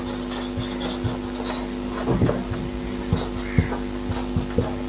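Marker pen writing on a whiteboard: faint short scratching strokes and taps, a denser run of strokes about halfway through, over a steady low electrical hum.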